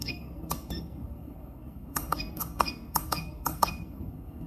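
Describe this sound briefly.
Tactile push buttons clicking as they are pressed and released, over and over in short runs, with pairs of sharp clicks in quick succession. A faint steady low hum runs underneath.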